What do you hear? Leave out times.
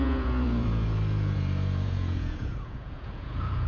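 Motorcycle running down a rough, wet, rocky mountain road, its engine mixed with tyre and road noise.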